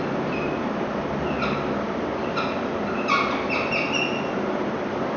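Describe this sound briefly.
Dry-erase marker squeaking against a whiteboard while a drawing is sketched.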